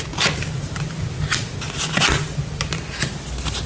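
Tarot cards being dealt from the deck and laid down on a wooden table: a handful of short, sharp card snaps, the loudest a little past halfway.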